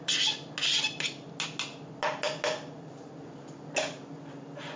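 Kitchen clatter of dishes being handled: a run of light clicks and knocks, then a louder clunk of a ceramic plate set down, ringing briefly, near the end.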